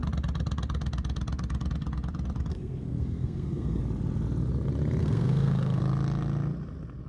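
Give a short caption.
Several motorcycle engines riding past one after another, pulling away with rising revs, the sound changing abruptly at cuts.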